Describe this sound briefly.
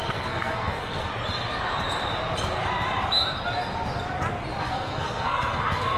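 Voices of players and spectators chattering in a large gym hall, with basketballs bouncing on the court throughout as short sharp knocks.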